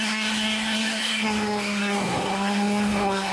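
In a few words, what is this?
sander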